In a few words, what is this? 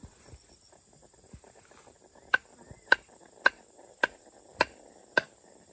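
chopping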